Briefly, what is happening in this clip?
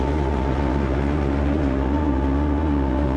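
Rice combine harvester running steadily while cutting paddy: a loud, even engine-and-machinery drone with faint steady whines from the moving parts.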